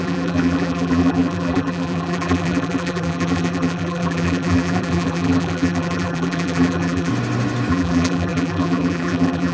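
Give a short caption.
Metal lathe running steadily, its turning tool taking a light skim cut on the outside of a steel Remington rifle barrel.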